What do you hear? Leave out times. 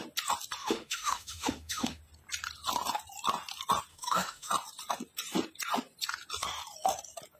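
Hard ice being bitten and crunched between the teeth.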